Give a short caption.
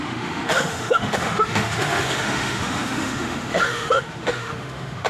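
A woman with asthma coughing in short fits, her breathing troubled.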